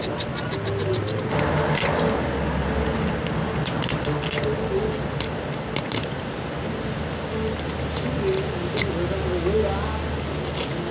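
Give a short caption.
A small knife whittling and a pencil marking a thin strip of wood by hand: a scattered series of faint clicks and scratchy cuts.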